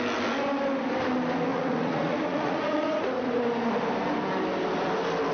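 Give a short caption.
A field of sports racing cars running at speed, many engine notes overlapping and rising and falling in pitch as the cars come past one after another.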